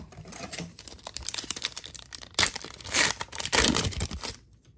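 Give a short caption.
Foil MetaZoo UFO booster pack being torn open across its top seal and crinkled in the hands.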